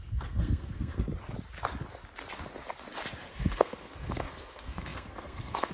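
Footsteps walking over fallen leaves and a wet path: an irregular run of soft crunches, with one sharper click a little before three and a half seconds in, over a low rumble.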